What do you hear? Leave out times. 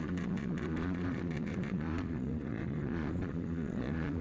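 Vehicle engines running steadily, with one engine's pitch repeatedly rising and falling as it is revved up and let back down, over and over.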